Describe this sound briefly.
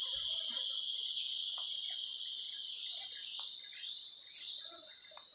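Steady, high-pitched chorus of insects, unbroken throughout, with a few faint small sounds beneath it.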